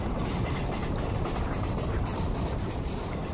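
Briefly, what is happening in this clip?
Two trains crossing, heard from the open door of a moving train: an express behind an electric locomotive rushes past on the next track, with a dense clatter of wheels over rail joints and wind noise.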